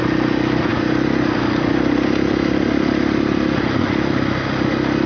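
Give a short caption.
Single-cylinder KTM 690-family dual-sport motorcycle engine running under way on a dirt trail, holding a steady pitch that shifts a little with the throttle.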